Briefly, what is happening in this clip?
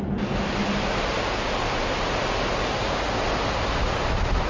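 Low steady hum inside a car.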